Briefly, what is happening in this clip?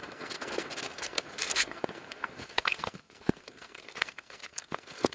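Irregular clicks and knocks from tools and parts being handled.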